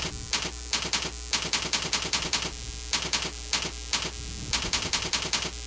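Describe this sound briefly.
Computer keyboard being typed on.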